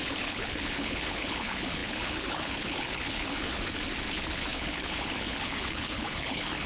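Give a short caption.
Fountain water splashing and trickling steadily.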